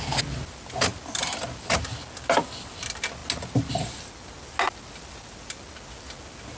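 Irregular sharp clicks and light knocks of hand work on an alternator's power-wire terminal and the hoses beside it in an engine bay, the loudest click near the end, then it goes quiet.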